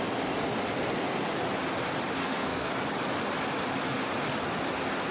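Mountain river rapids rushing steadily over rocks, a constant, even wash of water noise.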